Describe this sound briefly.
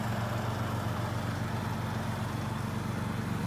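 Single-cylinder Lifan petrol engine of a Vezdekos TS 1000 walk-behind brush mower running steadily under load as the mower cuts through tall, rough grass.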